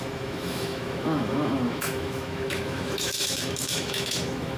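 People drinking water from glasses and a plastic bottle: short sips and sharp breaths with a few light clicks and clinks, over a faint steady hum. The sounds cluster around three seconds in.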